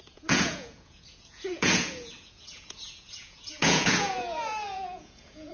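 Three balloons bursting one after another, each a sharp pop: about half a second in, near two seconds and near four seconds. The last pop trails off longer.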